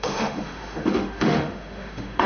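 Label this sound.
frying food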